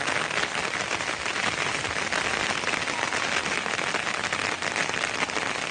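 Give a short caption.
Steady rain falling, an even hiss of drops on the ground and surroundings.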